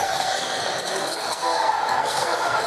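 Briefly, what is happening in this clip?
Basketball being dribbled on a hardwood gym court during live play, with players' footsteps and voices in the echoing hall.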